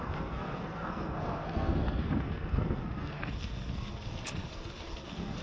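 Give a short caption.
Wind rushing over the microphone of a camera on a moving bicycle, with the rumble of the tyres on the road.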